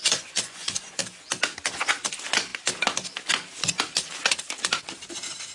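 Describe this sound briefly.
Hand digging tools chopping into hard, dry earth: a rapid, uneven run of sharp strikes from more than one worker, with scraping of loosened dirt in between.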